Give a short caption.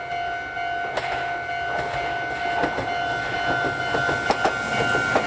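Japanese railway level-crossing warning bell ringing steadily while Meitetsu trains pass over the crossing, wheels clattering over the rail joints.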